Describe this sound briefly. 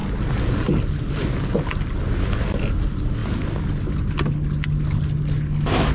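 Water lapping against a kayak hull with wind on the microphone, broken by a few sharp clicks from the handling of a baitcasting rod and reel.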